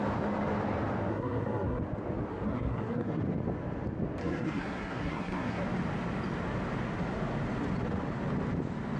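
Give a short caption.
Outdoor street ambience: road traffic running and passing.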